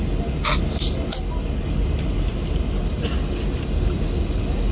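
Steady low rumble inside an airliner cabin as the plane taxis after landing, with three short sharp rustling clicks about a second in.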